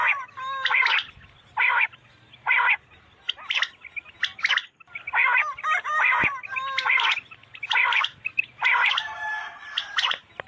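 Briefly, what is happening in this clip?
Common quail calling over and over in quick runs of short chirping notes, with brief pauses between runs. This is a quail call recording of the kind quail hunters play as a lure.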